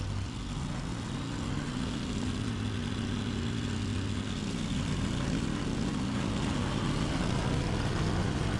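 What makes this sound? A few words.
lawn mower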